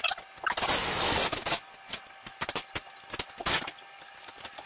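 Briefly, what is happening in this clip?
Small metal hardware clicking and rattling as screws and handle parts are handled.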